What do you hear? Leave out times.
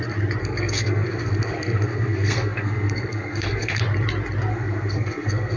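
Ballpoint pen scratching faintly on notebook paper as words are written, with small ticks of the pen tip, over a steady low hum.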